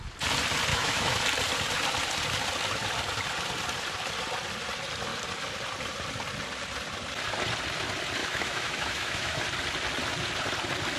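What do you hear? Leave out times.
A small mountain creek running and splashing over rocks: a steady rush of water that jumps in loudness and tone abruptly several times.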